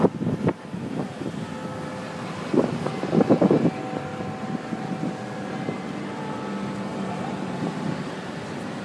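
City street sound: traffic with short bursts of passers-by's voices, under a few faint steady ringing tones.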